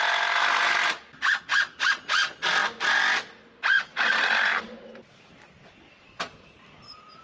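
Power drill driving a screw into a wooden frame board: one long run of the motor, then a string of short trigger bursts as the screw is seated, stopping about four and a half seconds in. A single sharp tick follows a little later.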